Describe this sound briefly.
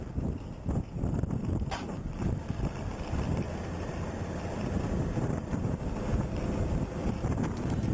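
Toyota Hilux 4x4 driving a rough off-road track.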